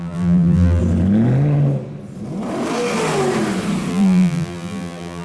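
BMW M3 E93's V8 with a custom exhaust, loud, revving twice: the first rev climbs and is held for about a second and a half, the second rises and then falls back.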